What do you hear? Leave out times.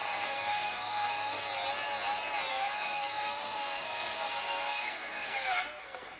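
FLEX FX2141R 24-volt brushless rear-handle circular saw with a 7-1/4-inch blade ripping lengthwise through pressure-treated 2x lumber, its motor pitch wavering a little under load.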